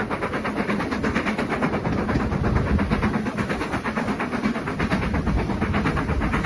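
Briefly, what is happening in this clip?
BR Standard Class 4 2-6-4T tank locomotive 80136 working hard, a rapid run of exhaust beats heard from a carriage of the train it is hauling, with the carriages' wheels running on the track. The sound is loud and steady throughout.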